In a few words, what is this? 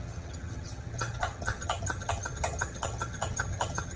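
bleeder pump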